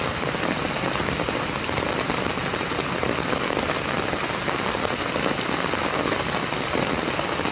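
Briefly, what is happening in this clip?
Steady rain falling, an even hiss throughout.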